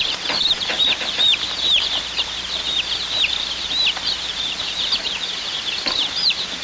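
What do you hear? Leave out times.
Baby chicks peeping inside a ventilated cardboard shipping box.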